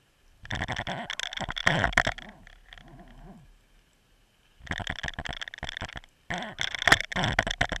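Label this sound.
underwater camera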